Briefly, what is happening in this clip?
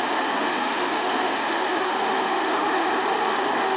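Galotrax 300 tracked forestry mulcher running steadily as it grinds brush and branches, its engine and spinning mulcher rotor making a continuous whine with a hissing edge.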